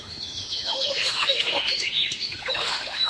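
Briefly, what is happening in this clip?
Water splashing and sloshing as a bamboo-framed push net is worked through shallow river water.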